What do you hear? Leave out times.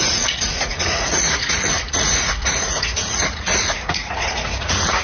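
Two-component polyurethane aerosol spray can hissing as paint goes onto a car roof.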